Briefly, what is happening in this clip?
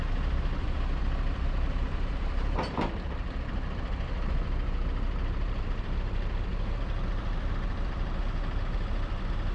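Steady running of the Iveco 90E18 truck's diesel engine together with the hydraulics of its Atlas AK88.1 knuckle-boom crane as the boom is moved.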